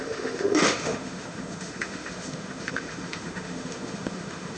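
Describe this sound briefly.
A large lidded stockpot boiling on an electric hob, a steady bubbling that swells and fades.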